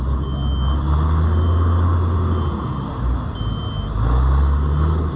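Heavy truck engine running at a low pitch, with a backup alarm beeping roughly once a second.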